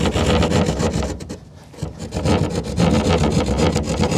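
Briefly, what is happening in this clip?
Hand drywall saw sawing through drywall in quick rasping strokes, cutting out a wall-plate opening. It goes in several runs with short pauses between.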